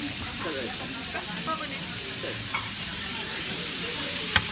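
Steak sizzling and spitting on a hot serving plate, a steady hiss, with a sharp click near the end.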